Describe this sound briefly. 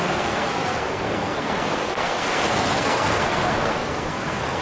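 Ocean surf.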